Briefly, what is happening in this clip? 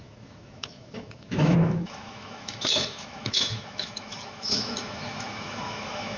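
Sewing tools being handled on a worktable: a brief rustle.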